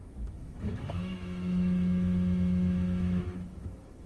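A motor hums, starting with a short rise in pitch about a second in, running steady for about two and a half seconds, then stopping.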